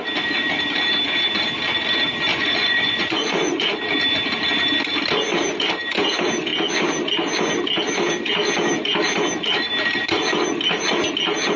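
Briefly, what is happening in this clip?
Power press running continuously with a washer die that punches the centre hole and blanks the washer in one stroke from a hand-fed sheet-metal strip: a rapid, steady train of metallic clicks and clatter, with a high ringing note over it.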